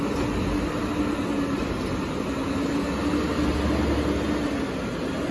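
Heil Half/Pack Freedom front-loader garbage truck lifting a recycling container up over its cab: the engine and hydraulics running under load as a steady rumble with a held whining tone, the low rumble swelling about three and a half seconds in.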